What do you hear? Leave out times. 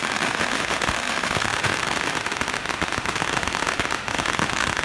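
Strings of Chinese firecrackers going off in a nonstop barrage: a dense, unbroken stream of rapid sharp pops and crackles.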